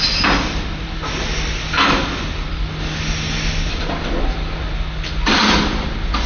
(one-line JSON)
{"title": "refrath, in der taufe, mietshausrenovierung und tiefgaragentor", "description": "arbeiten an mietshausfassade, rufe der arbeiter, fahrten des aussenaufzug, das öffnen des tiefgaragengitters, herausfahren eines pkw, schliessen des tores, hämmern und bohren\nsoundmap nrw - social ambiences - sound in public spaces - in & outdoor nearfield recordings", "latitude": "50.96", "longitude": "7.11", "altitude": "80", "timezone": "GMT+1"}